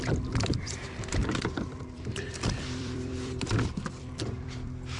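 Electric trolling motor on a kayak humming with a steady low tone that cuts out and comes back a couple of times, with scattered sharp knocks and clicks over it.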